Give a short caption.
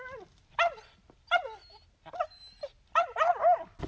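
A dog whining.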